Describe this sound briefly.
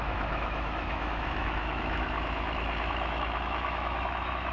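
Class 17 'Clayton' diesel locomotive D8568 running as it moves slowly along with its train of coaches, the engine a steady low drone.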